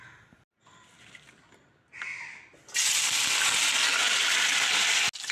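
Cut spine gourd (kakoda) pieces going into hot mustard oil in a kadhai, setting off a sudden loud sizzle about three seconds in after a quiet start. The sizzle holds, with a brief break just before the end.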